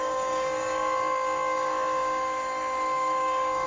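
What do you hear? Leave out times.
6040 CNC router spindle running a 6 mm two-flute end mill through 12 mm aluminium plate.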